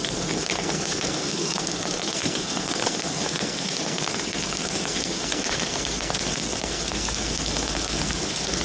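Food frying in a pan on a gas camping stove: a steady sizzle broken by many irregular pops and crackles of spitting fat.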